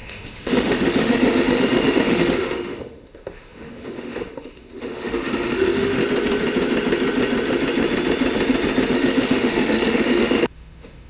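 Sewing machine stitching a seam through sailcloth. It runs in two stretches: about two seconds from just under a second in, then after a short pause it picks up speed and runs steadily for about five seconds before stopping suddenly.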